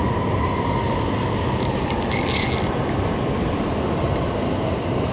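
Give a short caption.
Spinning reel cranked and clicking as a hooked fish is reeled in against the current, over steady rushing river water. A faint tone slowly rises and falls in pitch in the background.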